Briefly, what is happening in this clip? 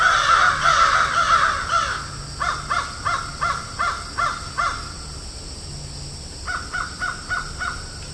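Birds calling.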